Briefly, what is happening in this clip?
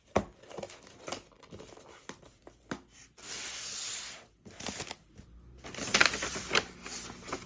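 Paper wrapping and a cardboard box being handled and unwrapped by hand: paper crinkling and rustling, with short tearing sounds and light clicks and taps throughout.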